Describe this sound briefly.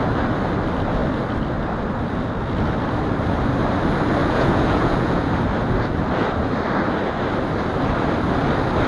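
Wind rushing over the keychain camera's microphone on board a Wing Wing Z-84 flying wing, with no motor tone.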